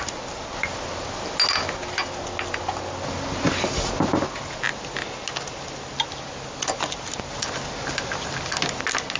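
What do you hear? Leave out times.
Scattered light clicks and knocks of hand tools on the cylinder head of a Yamaha XJ900S engine: a spark plug cap is pulled off and a plug socket is fitted and turned to unscrew the spark plug.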